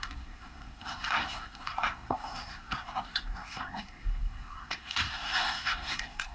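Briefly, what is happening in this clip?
Clear plastic pickup packaging being handled and opened: intermittent crinkling, scraping and clicking.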